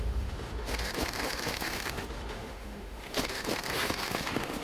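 Sea water washing and splashing against shore rocks, a steady hiss over a low rumble. The hiss thins out about two seconds in and comes back louder a little after three seconds.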